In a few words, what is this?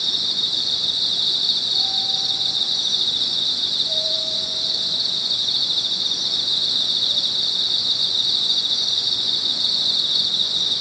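cricket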